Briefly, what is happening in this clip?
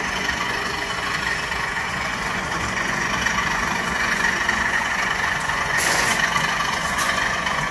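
OO-scale model train running on its track: a model BR Class 37 diesel locomotive hauling a rake of coaches, making a steady engine-like running sound.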